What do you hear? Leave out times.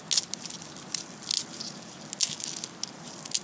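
Dried kernels being shelled by hand off a dried ear of seed corn, with irregular sharp crunching snaps and clicks as they break from the cob.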